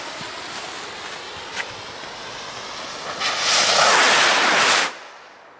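Fireworks rocket fuses fizzing with a steady hiss and a small crackle, then two rockets launching about three and a half seconds in with a loud rushing whoosh. The whoosh cuts back to a fainter hiss after about a second and a half as they climb away.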